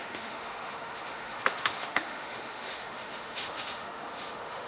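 Wrestlers moving on a backyard trampoline ring: three sharp clacks close together about two seconds in, then a few softer rustles.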